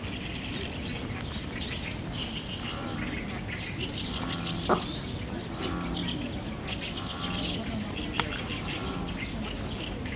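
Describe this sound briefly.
Small birds chirping and twittering almost without a break.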